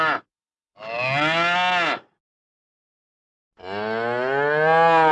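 Cattle mooing: three separate moos, a short one, a second about a second in, and a longer one from about three and a half seconds in, the last two dropping in pitch as they end.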